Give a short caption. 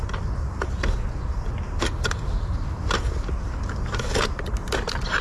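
Small irregular clicks and taps from squirrels and birds feeding at a garden squirrel feeder, over a steady low rumble.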